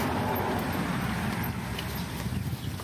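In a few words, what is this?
engine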